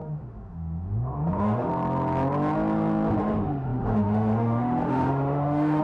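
BMW race car's engine heard from inside the cockpit: a few blips at the start, then it pulls away hard at full throttle. The engine note climbs and holds high, dropping and climbing again at two upshifts, one about three and a half seconds in and one near the end.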